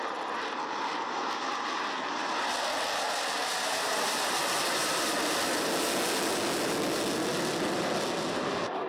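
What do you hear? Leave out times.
Dassault Rafale M jet fighter flying its display: a loud, continuous jet roar whose pitch slides as it passes and turns.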